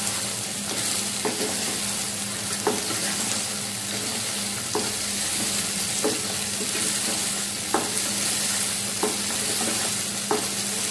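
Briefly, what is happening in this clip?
Wooden spatula stirring a thick chicken curry in a non-stick wok, the gravy sizzling steadily.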